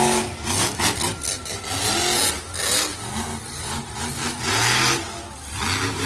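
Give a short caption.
Monster truck engines revving up and down again and again, in repeated swells of pitch.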